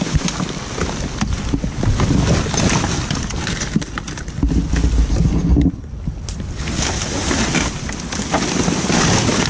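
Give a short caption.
Plastic trash bags and cardboard packaging rustling and crinkling as they are rummaged through, with many small clicks and a low rumble underneath.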